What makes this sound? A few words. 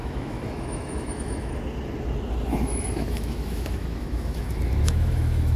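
car engine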